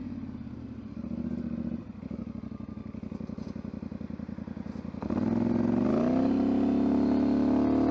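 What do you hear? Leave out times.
Stock 224 cc single-cylinder go-kart engine at wide-open throttle.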